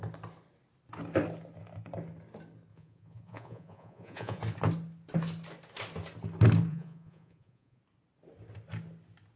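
Knocks and clunks of handling as the hair dryer and a multimeter are set down and moved on a concrete floor, with a low hum that comes and goes underneath.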